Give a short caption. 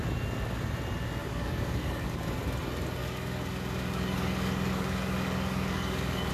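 John Deere 5210 tractor's diesel engine running steadily under load at road speed, about 30 to 35 km/h, heard from the driver's seat.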